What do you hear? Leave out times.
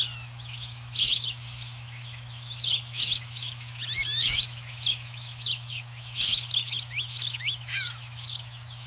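Songbirds chirping and calling, with many short chirps overlapping throughout and an occasional downward-sliding whistle. A steady low hum runs underneath.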